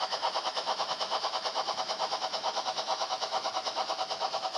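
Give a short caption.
Model train running on the layout.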